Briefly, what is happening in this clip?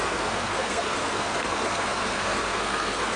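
River water flowing over stones, a steady even sound.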